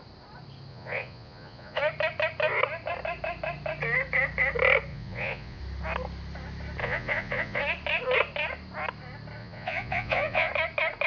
綠屋民宿, 桃米里 Taiwan - Frogs chirping and Cicadas cry
Frogs chirping, Cicadas cry, Ecological pool
Zoom H2n MS+XY
Puli Township, Nantou County, Taiwan, August 2015